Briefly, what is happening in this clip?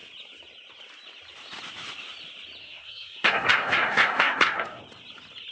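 A flock of broiler chickens peeping steadily, many short high calls overlapping.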